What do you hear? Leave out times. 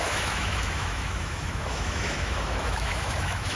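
Small waves lapping and washing up a pebble beach.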